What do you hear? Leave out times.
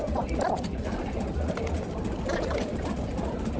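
Café room noise.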